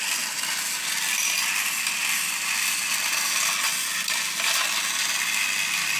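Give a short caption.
Motorized Thomas & Friends toy train engine whirring steadily as its small electric motor and plastic gears drive it along plastic track, with a few sharp clicks.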